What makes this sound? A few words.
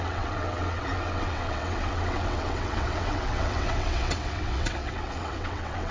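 diesel engine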